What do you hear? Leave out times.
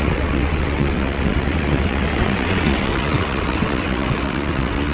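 Chiltern Railways Class 165 diesel multiple unit running into the platform and slowing as it passes: a low rumble of diesel engines and steel wheels on rail.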